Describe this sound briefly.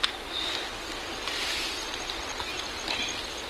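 Soft, intermittent rustling of a thin plastic sheet being handled and unfolded, over quiet outdoor background with a faint, high, evenly pulsing sound underneath.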